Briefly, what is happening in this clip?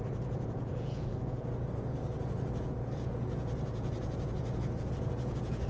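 Pencil shading on drawing paper: quick, repeated scratchy strokes of graphite filling in a dark area, over a steady low hum.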